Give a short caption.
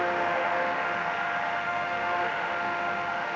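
Electric blender puréeing cooked onions and cooking liquid into soup.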